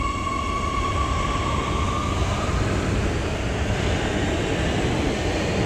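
Oslo metro train pulling out of an underground station. A high electric whine from its drive fades about two and a half seconds in as the low rumble of wheels on rail builds up and grows louder.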